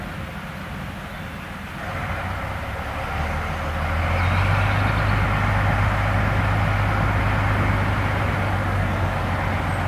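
Small diesel shunting locomotive's engine running, revving up about two seconds in and then holding a steady, louder low drone, as it works the attached DMU car.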